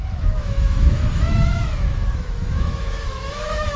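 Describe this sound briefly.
Motors and propellers of a 6S-powered FPV quadcopter whining, the pitch rising and falling smoothly with throttle, over low wind rumble on the microphone.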